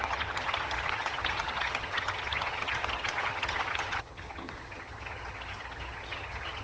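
Crowd applause: a dense clatter of many hands clapping that drops off abruptly about four seconds in, carrying on fainter after that.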